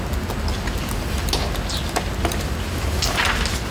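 Papers being handled on a table, with a few scattered light clicks and knocks and a longer paper rustle about three and a half seconds in, over a steady low room hum.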